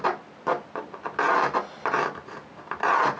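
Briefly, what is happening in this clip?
Drawing pencil scratching across a drawing surface in quick sketching strokes, about eight short rasping strokes at an uneven pace as lines are drawn.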